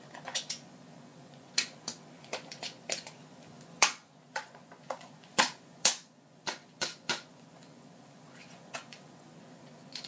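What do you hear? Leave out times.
Irregular sharp clicks and snaps of a plastic Nerf Elite toy walkie-talkie being handled and having its removable parts pried off.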